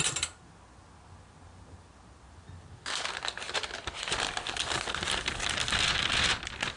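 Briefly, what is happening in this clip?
Wire whisk beating an egg yolk into melted butter, cream cheese and milk in a glass Pyrex measuring cup, its wires clicking rapidly against the glass.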